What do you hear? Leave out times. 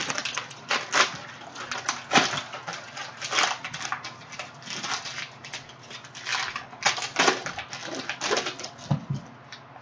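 Clear cellophane wrapper of a Panini Prizm basketball cello pack crinkling in rapid crackles as it is handled and opened by hand.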